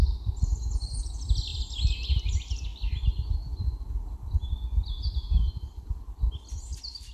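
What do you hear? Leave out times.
Small birds chirping and singing in many short calls over a low, uneven rumble.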